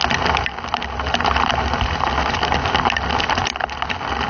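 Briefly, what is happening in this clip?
Steady rain falling, with many sharp, irregular raindrop hits over a constant patter.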